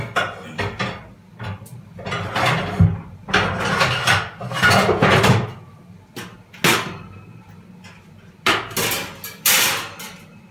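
Kitchen clatter of a frying pan and utensils being handled at the stove: irregular knocks, clanks and short scraping noises with brief pauses between them.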